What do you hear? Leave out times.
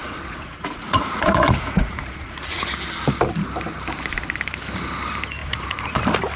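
A hooked fish splashing at the surface beside a small boat as it is reeled in, with water lapping at the hull.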